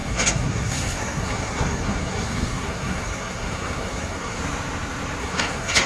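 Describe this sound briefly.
Hydraulic excavator running steadily while it loads a dump truck with soil.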